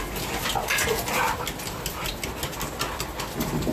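Dogs moving about: scattered light clicks and taps, like nails and collar tags on a hard floor.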